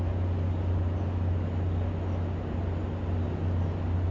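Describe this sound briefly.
Diesel locomotive of a Sound Transit Sounder commuter train idling: a steady low drone.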